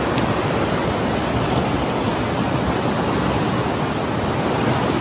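Steady rush of whitewater as the outflow of a large spring pours and churns over rocks.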